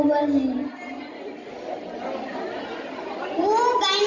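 Speech and chatter: a held voice in the first second, then children murmuring in a large room, and another voice starting with a rising pitch near the end.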